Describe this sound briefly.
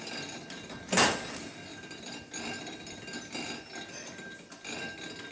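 Steel parts striking metal: about six sharp, irregularly spaced clanks, each with a short metallic ring, over a faint steady high whine.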